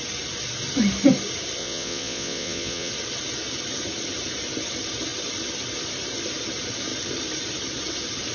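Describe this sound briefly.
Water running steadily from a bathroom tap into a sink.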